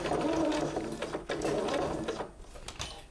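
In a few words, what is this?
sewing machine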